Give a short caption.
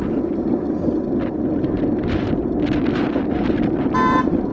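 Steady wind and road noise on a bicycle-mounted camera while riding.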